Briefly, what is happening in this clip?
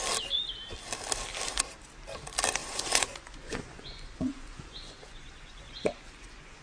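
Spiral hand auger boring into a green log.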